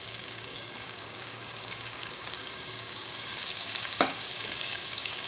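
Chicken pieces frying in hot oil in a pot, a steady crackling sizzle, as green chilli and yogurt paste is poured in. A single sharp knock about four seconds in.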